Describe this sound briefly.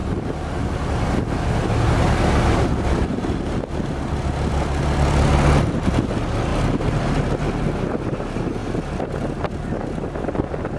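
WWII jeep's four-cylinder engine running as it drives along, the engine note swelling and easing several times, with heavy wind buffeting the microphone in the open vehicle.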